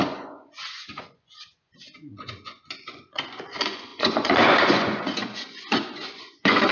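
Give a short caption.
A wooden stair riser board being handled and knocked against the stairs as it is test-fitted: a series of irregular thuds and knocks.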